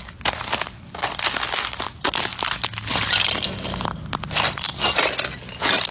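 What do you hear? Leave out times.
A thin sheet of ice over grass cracking and breaking underfoot, many sharp cracks and glassy clinks of shards in quick succession.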